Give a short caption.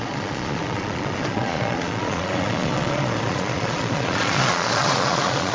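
Road traffic.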